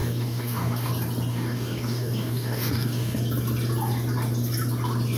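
Aquarium sponge filter bubbling, its air stream breaking at the water surface with small drips and trickles, over a steady low hum.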